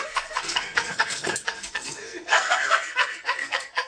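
A person laughing in short, repeated chuckles.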